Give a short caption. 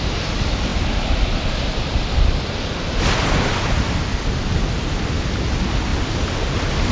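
Ocean surf breaking and washing up a sandy beach, swelling several times as waves come in, with heavy wind buffeting the microphone as a gusty low rumble.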